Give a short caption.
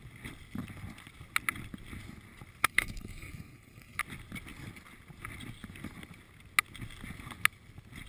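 Skis sliding and scraping over packed snow on a downhill run.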